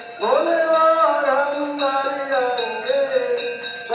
Soundscapes > Urban
Sound recorded in India where I explores the loudness produced by human activity, machines and environments in relation with society, religion and traditional culture.